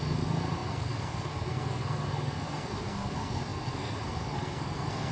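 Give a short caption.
Hot oil in a large wide wok bubbling and sizzling as seafood deep-fries in it, under a steady low engine-like hum.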